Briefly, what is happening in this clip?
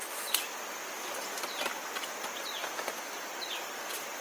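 Rustling of dry sugarcane leaves, with scattered snaps and knocks of sugarcane stalks being handled and stacked in a woven bamboo basket, over a steady high-pitched insect buzz.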